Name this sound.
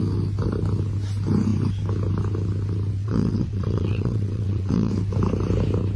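cat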